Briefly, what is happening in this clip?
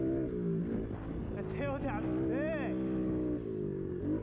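Pit bike engine revving hard under load, its pitch climbing and dropping over and over as the rider rolls on and off the throttle and shifts while riding a dirt track.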